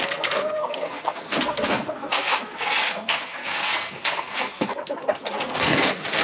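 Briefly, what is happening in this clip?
Chickens clucking and calling.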